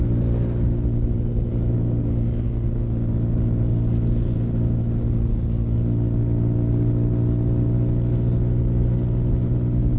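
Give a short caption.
Motorcycle engine running steadily at road speed, heard from the rider's seat.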